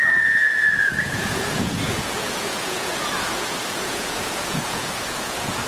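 A referee's whistle blown once, a single blast about a second long that falls slightly in pitch. It is followed by a steady hiss of wind on the microphone.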